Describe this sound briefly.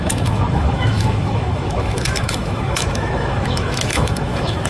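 Kitchen scissors snipping through raw mantis shrimp shell: a dozen or so sharp, irregular snips.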